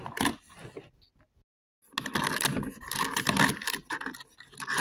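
Cardboard advent-calendar door being pried open with a few small clicks, then, from about two seconds in, a long stretch of crackling and rustling as the small packaged item inside is handled.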